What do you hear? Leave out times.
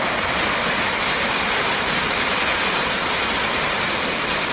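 Waterfall falling: a loud, steady rush of water.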